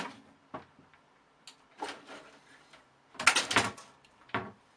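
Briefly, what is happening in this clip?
A kitten's claws scrabbling and its paws knocking against a computer tower case as it jumps up at it, in several short scraping bursts with sharp clicks between.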